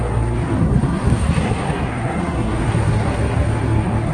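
Airbus A310's twin jet engines running at taxi power, heard from a distance: a steady rumble with a thin, steady high whine over it.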